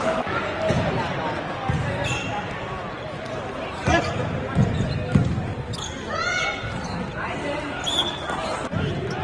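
Indoor basketball game: a ball bouncing on the hardwood-style court floor, sharp sneaker squeaks about five and a half to six and a half seconds in and again near the end, and players' voices, all echoing in a large gym hall.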